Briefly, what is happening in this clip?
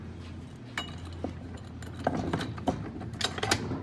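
Metal clinks and rattles of a transfer case's drive chain and sprockets being fitted over the shafts into the case.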